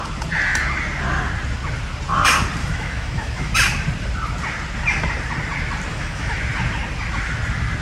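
Crows cawing, a scattered series of short calls, with two sharp clicks about two and a half and three and a half seconds in.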